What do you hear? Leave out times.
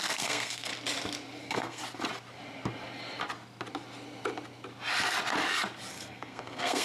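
Plastic wrapping being torn and crinkled in irregular bursts as a sealed box of trading cards is unwrapped and opened.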